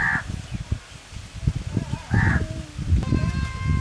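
A crow cawing twice, about two seconds apart, with a steady held call near the end, over irregular low rumbling and knocks.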